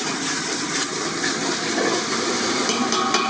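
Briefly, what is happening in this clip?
Liquid pouring and sloshing as water is added to a steel pot of curry gravy and stirred with a ladle.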